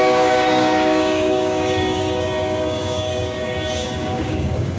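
Diesel freight train's air horn sounding several tones at once, fading out about four seconds in as the locomotives pass. Under it, the low rumble of the train rolling by.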